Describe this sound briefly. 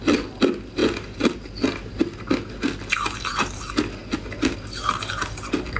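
A person chewing hard ice close to the microphone.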